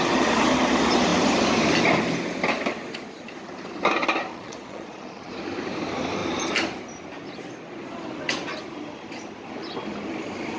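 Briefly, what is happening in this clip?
Street traffic with Nova Bus LFS articulated city buses pulling past at close range.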